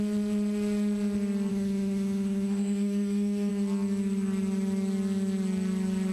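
QAV 500 quadcopter's brushless motors and propellers running in flight: a loud, even drone with one strong low tone and its overtones, the pitch drifting slightly.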